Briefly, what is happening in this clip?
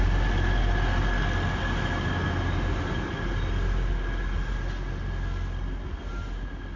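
Grand Central Class 180 Adelante diesel multiple unit running past on the through line.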